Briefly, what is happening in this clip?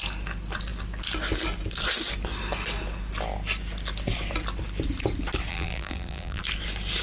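Close-miked eating: biting into and chewing fried chicken lollipops, with scattered crunches and mouth sounds.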